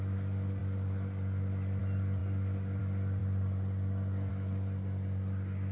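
Boat motor running at a steady speed, an even drone with no change in pitch as the boat moves along the river.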